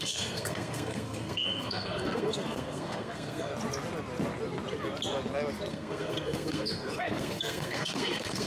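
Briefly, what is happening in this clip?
Floorball play: sharp knocks and clacks of plastic sticks, ball and rink boards scattered throughout, over players' shouts and the voices of onlookers.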